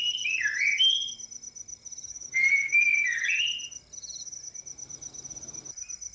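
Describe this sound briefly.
White-rumped shamas (murai batu) calling to each other in courtship.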